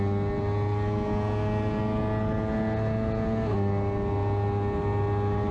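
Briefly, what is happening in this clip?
Suzuki race motorcycle's engine heard from onboard.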